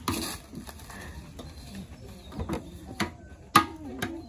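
A baby's hands slapping and patting a motorcycle's metal fuel tank: a run of irregular light knocks, the sharpest nearly four seconds in.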